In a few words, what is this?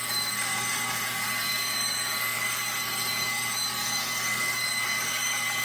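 band saw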